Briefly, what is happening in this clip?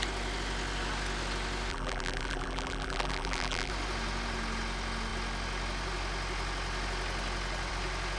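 Backhoe loader's diesel engine running steadily while its hydraulic digging arm works tree stumps out of the ground.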